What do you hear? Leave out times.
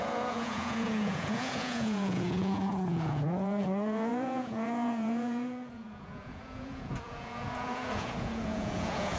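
Rally car engine driven hard, revving up and dropping back again and again through gear changes.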